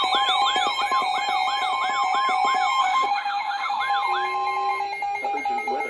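Several weather alert radios sounding their alarms together for a severe thunderstorm warning: a siren-like rising sweep repeating about three times a second over steady alert tones. The sweeps and one tone stop about four and a half seconds in while another tone runs on, and a sharp click comes near the end.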